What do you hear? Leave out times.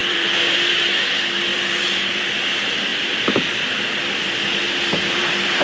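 Table saw ripping a floor board lengthwise, with a continuous sawing rasp over the motor's steady hum.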